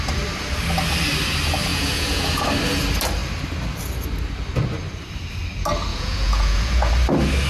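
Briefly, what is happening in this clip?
Screwdriver on the metal printhead carriage of a large-format printer.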